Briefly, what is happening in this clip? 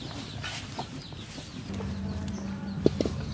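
Cleaver chopping chilies on a wooden chopping block.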